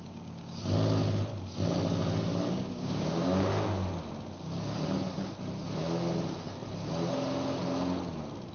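Austin/BMC A-series four-cylinder engine of a Mini on twin SU carburettors, revved in a run of about six short blips from idle just after a mixture adjustment, easing back toward idle near the end. It does not sound good on acceleration: the engine is not yet fully warm and the mixture is still being set.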